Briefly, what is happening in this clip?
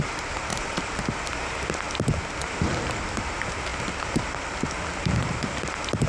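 Steady heavy rain falling, with many irregular sharp taps and knocks.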